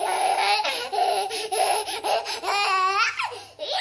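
A toddler laughing hard in quick, breathy bursts, breaking into high-pitched squeals near the end.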